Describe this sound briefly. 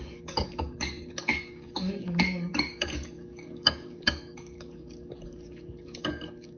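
A metal spoon scraping and clinking irregularly against a bowl of rice as a toddler scoops bites.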